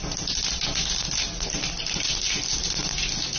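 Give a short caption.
Cumin seeds crackling in hot oil in a steel pan for a tempering (phodni), an irregular run of sharp little pops. The crackle is the sign that the oil is hot enough and the cumin is frying.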